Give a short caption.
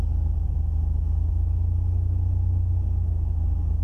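Cessna 182RG's six-cylinder Lycoming O-540 engine and propeller droning steadily in the cabin on final approach.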